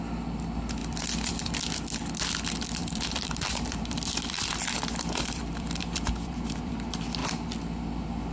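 A foil pack of Legacy football trading cards being torn open by hand: a rapid run of crinkling and crackling for a few seconds. A single sharp click follows near the end.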